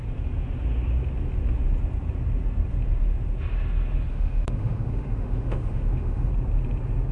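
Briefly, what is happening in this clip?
Steady low rumble of a car's engine and tyres heard from inside the cabin by a dashboard camera while driving in traffic.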